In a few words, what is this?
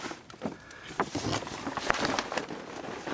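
plastic tarp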